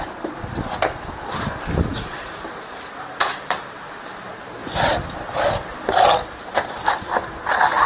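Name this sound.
knocking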